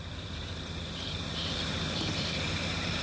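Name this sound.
machine drone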